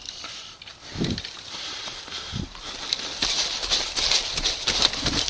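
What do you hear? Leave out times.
Airsoft gunfire.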